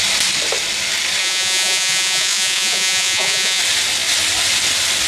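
Tomatoes and onion pieces sizzling in hot oil in a nonstick frying pan, a steady high hiss. A sharp click about half a second in and a few lighter knocks come from kitchen tongs turning the vegetables against the pan.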